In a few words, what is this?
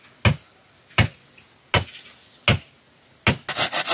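woodworking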